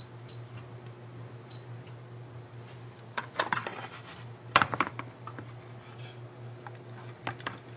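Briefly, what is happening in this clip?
A metal utensil clinking and scraping against a frying pan as food is stirred, in scattered short knocks over a steady low hum.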